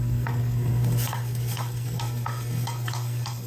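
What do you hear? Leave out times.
Wooden spatula stirring bomal sea snails in sesame oil in a stainless pot, with a light sizzle and a steady low hum.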